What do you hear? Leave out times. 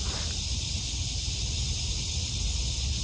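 Steady, high-pitched drone of a summer insect chorus, with a low rumble underneath.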